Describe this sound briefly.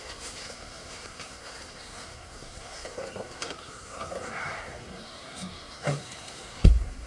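Scattered knocks and clunks of car body panels being handled.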